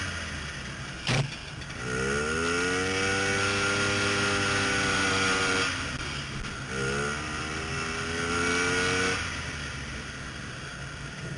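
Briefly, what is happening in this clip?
Vintage snowmobile engines running on the move, revving up and easing off several times.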